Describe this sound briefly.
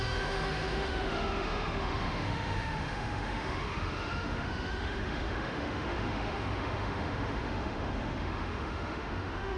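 Metropolitan Police Vauxhall Astra's siren sounding a slow wail.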